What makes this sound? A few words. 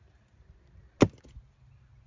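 hatchet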